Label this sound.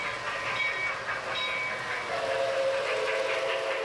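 model train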